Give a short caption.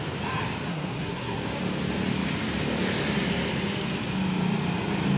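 Road traffic going by on the street.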